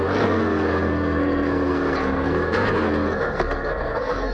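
Motorcycle engine running at steady speed, its pitch easing down as it slows, then a loud sudden burst of noise near the end.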